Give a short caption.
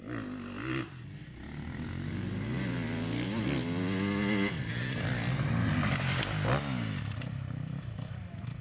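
Sherco SEF 300 four-stroke single-cylinder enduro motorcycle being ridden hard off-road, its engine revving up and down repeatedly as the throttle is opened and closed.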